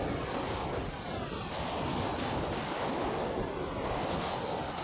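Lake waves washing steadily against the rocks of a breakwater, with wind noise on the microphone.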